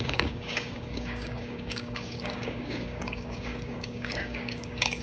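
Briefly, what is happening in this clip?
Close-up chewing of a mouthful of Cap'n Crunch cereal in milk: a long run of irregular crisp crunches and wet mouth sounds.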